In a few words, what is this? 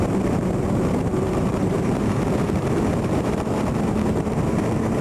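race car engine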